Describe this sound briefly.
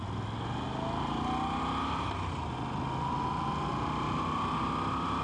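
Motorcycle engine pulling away.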